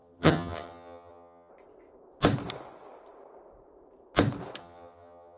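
Three pistol shots about two seconds apart, each trailing off in a long echo: slow aimed fire while zeroing a red dot sight.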